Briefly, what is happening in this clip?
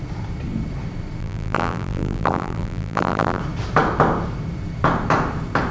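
Chalk writing on a blackboard.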